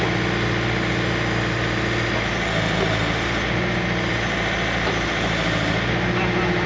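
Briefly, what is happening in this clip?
John Deere 110 tractor-loader-backhoe engine running steadily under hydraulic load as the backhoe bucket works among logs, with scattered wood crunching, cracking and scraping.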